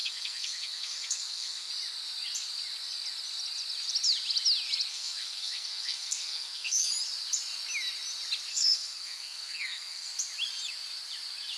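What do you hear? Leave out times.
Birds chirping and trilling, many short calls and rapid trills, over a steady high-pitched insect drone.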